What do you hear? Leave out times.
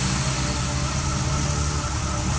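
Motorcycle engines running.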